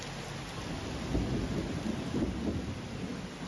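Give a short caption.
Heavy rain pouring steadily onto a paved street and parked cars, an even hiss.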